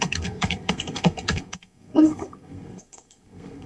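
Computer keyboard typing: a quick, irregular run of key clicks for about two seconds, then one louder click a little after two seconds in.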